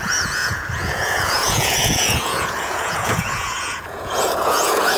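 FTX Stinger 1/10 brushless RC car being driven, its electric motor whining up and down in pitch over tyre noise, getting louder again near the end.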